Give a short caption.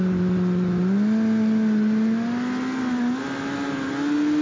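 Turbocharged Suzuki Hayabusa inline-four engine driving a snowmobile through a CVT, running under throttle on about 5 psi of boost.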